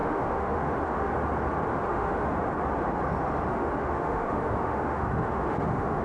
Gagarin Square. I recorded what was happening around me. Mostly you can hear the sound of passing cars. The evening of January 27, 2020. The sound was recorded on a voice recorder.